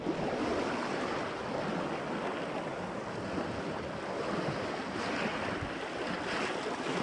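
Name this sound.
river water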